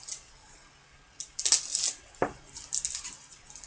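Foil wrapper of a hockey card pack crinkling and tearing as it is ripped open by hand, in short irregular crackles that are loudest a little under two seconds in. A brief squeak falling in pitch follows just after the middle.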